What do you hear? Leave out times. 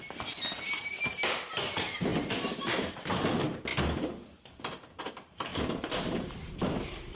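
Struggle: a run of thuds and knocks as a woman is grabbed and dragged away, with door-like bangs among them.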